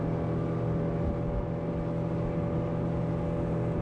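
Mercury F100A four-stroke outboard running at a steady speed, carrying the boat over the water, with a steady drone under the rush of wind and water.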